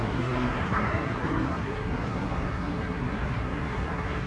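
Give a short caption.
Road traffic.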